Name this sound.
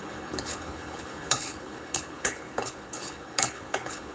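spoon and pan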